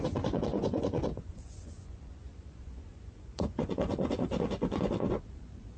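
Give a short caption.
A coin scratching the scratch-off panels of a Triple Cashword scratchcard.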